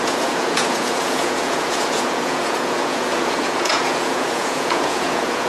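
A few light clicks and faint rustles of a CD case and its booklet being handled, the loudest click about three and a half seconds in, over steady room hiss.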